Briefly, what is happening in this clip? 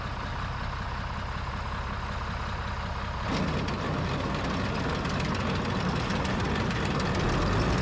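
International 686 tractor engine running with a New Idea corn picker mounted.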